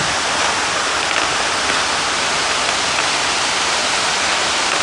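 Steady, even outdoor background noise with a few faint ticks.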